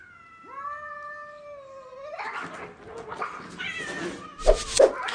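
Two domestic cats fighting. Drawn-out yowling for about two and a half seconds breaks into a scuffle with hissing and several sharp, loud bursts near the end.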